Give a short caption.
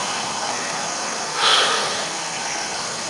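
A man breathing hard, out of breath between deadlift reps.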